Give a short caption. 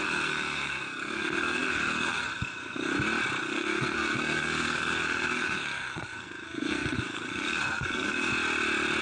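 Dirt bike engine running on a rough singletrack, revving up and easing off over and over, with frequent sharp knocks and rattles from the bike jolting over the trail.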